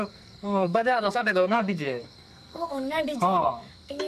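A steady high insect chirring, typical of crickets at night, runs on beneath voices talking loudly; the voices stop twice for a moment.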